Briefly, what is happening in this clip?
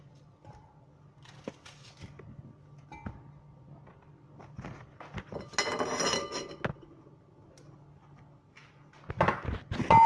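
Quartered onions knock and clatter as they are packed into a glass food-processor bowl and the lid is fitted.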